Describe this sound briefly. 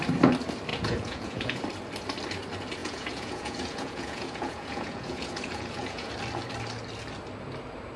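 Water gushing steadily from the outlet hose of a 12-volt solar DC suction pump and pouring into a plastic bucket.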